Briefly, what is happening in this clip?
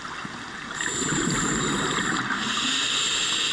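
A scuba diver breathing through a regulator underwater.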